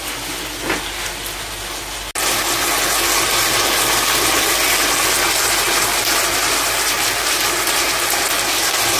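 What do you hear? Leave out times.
Seafood pasta in sauce bubbling in a frying pan on the hob. A few light knocks come first.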